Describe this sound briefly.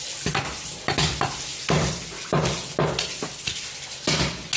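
Butcher's cleaver chopping goat meat on a round wooden chopping block.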